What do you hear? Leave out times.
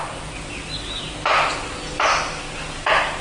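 Chalk writing on a chalkboard: about six short strokes, each starting with a sharp tap and fading quickly, irregularly spaced as a word is written.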